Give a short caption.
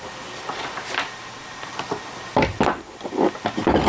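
Hard parts and tools being shifted and knocked about on a wooden workbench while someone searches for a dropped nut.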